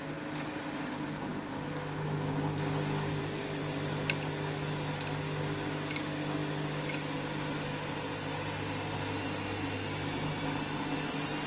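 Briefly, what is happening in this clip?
Candy Grand'O Vita washing machine's drum motor running with a steady hum as the drum tumbles the wet load to distribute it evenly before the spin, with a few single sharp clicks.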